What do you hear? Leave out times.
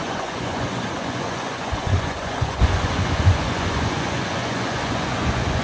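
Running water rushing steadily.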